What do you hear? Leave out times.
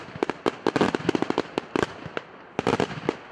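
Daytime aerial fireworks.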